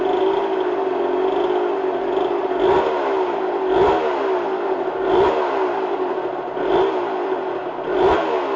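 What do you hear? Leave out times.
Suzuki RG125F's single-cylinder two-stroke engine starting for the first time after a rebuild.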